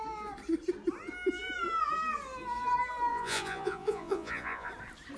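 A cat yowling: two long drawn-out calls, the first bending up and down in pitch, the second longer and slowly falling.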